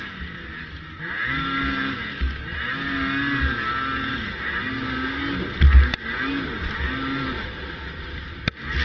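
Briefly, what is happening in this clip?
Racing snowmobile's two-stroke engine revving up and down over and over as the sled is raced along a snowcross course, with several heavy thumps as the chassis jolts over bumps, and wind on the microphone.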